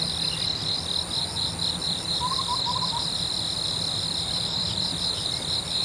水上巷桃米里, Puli Township - In the grass
Early morning, Bird sounds, Insect sounds, In the grass, River Sound
Zoom H2n MS+XY